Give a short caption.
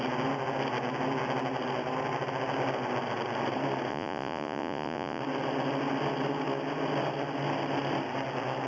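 Onboard sound of a multirotor drone's electric motors and propellers, a loud, steady hum.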